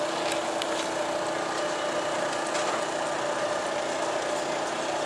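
A steady machine hum holding two even tones, one low and one an octave above, over a noisy background with a few faint clicks.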